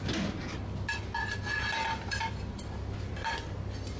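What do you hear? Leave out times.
Kitchen clatter of metal pans, plates and cutlery.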